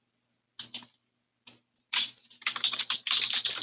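Typing on a computer keyboard: a few single clicks, then a quick run of key clicks starting about halfway through.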